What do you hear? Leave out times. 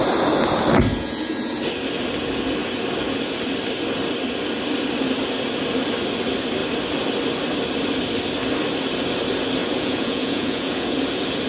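TIG welding arc on steel from a Jasic TIG 200 inverter welder.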